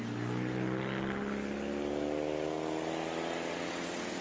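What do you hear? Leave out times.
Road traffic passing close by.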